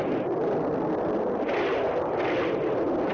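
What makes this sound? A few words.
jet engine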